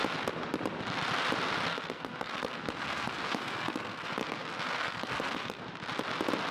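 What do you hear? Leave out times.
Aerial fireworks bursting and crackling in a dense, rapid barrage of pops and bangs.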